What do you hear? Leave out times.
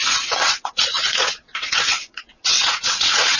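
Hands folding and creasing a large sheet of origami paper.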